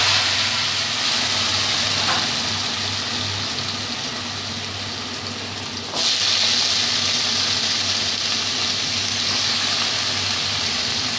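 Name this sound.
frying potatoes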